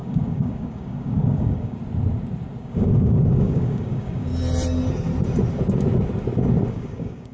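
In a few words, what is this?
waterfall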